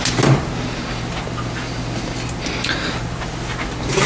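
Two quick, sharp clicks as the opened tablet keyboard dock and its freed ribbon cable are handled, then quiet handling with a single faint tick, and a brief rustle near the end as the dock is moved.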